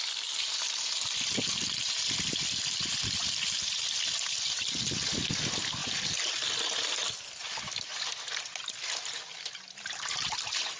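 A stream of running water pours into an aluminium basin of lettuce leaves while a hand swishes the leaves about, sloshing and splashing. About seven seconds in, the pouring stops, leaving only intermittent sloshing as the leaves are rinsed in the standing water.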